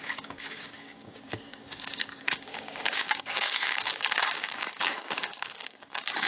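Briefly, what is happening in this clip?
A 2016-17 Upper Deck Trilogy hockey card pack is torn open by hand.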